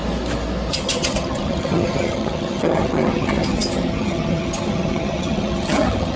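A few sharp metallic clicks and clanks of hand tools being handled, in three short clusters spread over the few seconds, over a steady background hum.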